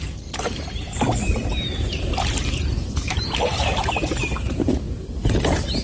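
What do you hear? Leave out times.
Homemade paddle dipping and pulling through canal water, splashing and dripping, as a small DIY boat is paddled along.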